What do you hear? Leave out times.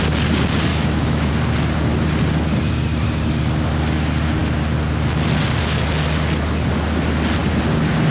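Jodel DR1050 light aircraft's piston engine and propeller opening up to full throttle.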